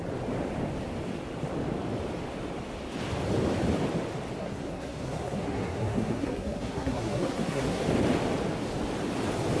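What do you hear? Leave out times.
Ocean surf.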